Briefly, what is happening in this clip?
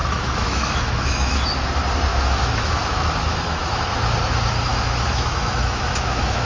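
Steady low engine and road rumble inside a moving bus, with a few light rattles and clicks now and then.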